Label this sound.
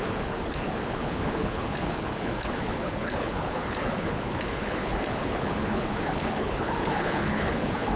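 hard drive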